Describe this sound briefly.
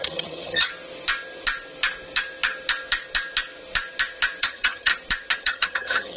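Chipping hammer tapping slag off a fresh weld on thin steel square tube.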